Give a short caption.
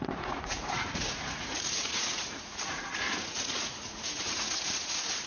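A long-handled tool breaking up and scraping packed wet snow and ice off paving stones, in repeated sharp strikes and scrapes.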